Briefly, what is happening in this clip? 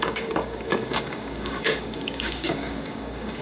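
Scattered small plastic clicks and taps from a refrigerator dispenser's control-panel housing and a screwdriver being handled.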